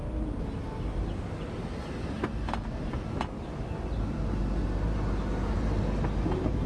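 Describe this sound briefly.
Diesel freight locomotive approaching along the track: a steady low rumble carried through the rails, with a few sharp ticks.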